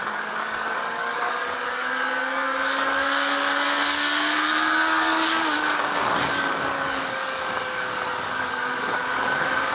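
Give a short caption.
Yamaha R6 sportbike's inline-four engine heard onboard at a track day.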